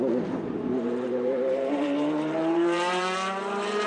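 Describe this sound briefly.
Lamborghini Murciélago R-SV GT1's 6.5-litre V12 racing engine at full throttle.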